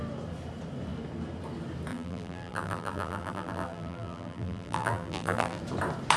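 Table tennis rally: the ball clicking sharply off the bats and the table in a quick, uneven series of ticks, starting about four and a half seconds in and getting louder toward the end. A few softer ticks come about two and a half seconds in.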